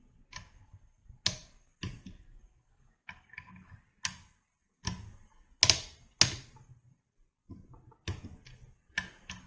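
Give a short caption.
Sharp metallic clicks from a socket wrench tightening the camshaft bearing cap bolts on a Mazda Miata 1.8 BP cylinder head during final torquing.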